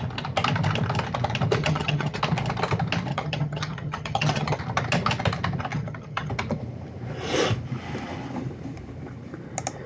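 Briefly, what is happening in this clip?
Typing on a computer keyboard.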